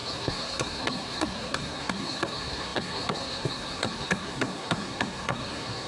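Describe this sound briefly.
A blade chopping on a wooden log used as a chopping block.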